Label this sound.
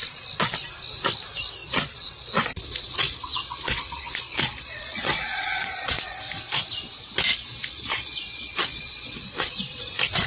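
insects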